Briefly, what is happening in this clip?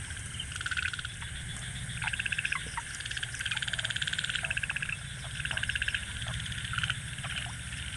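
Frogs calling.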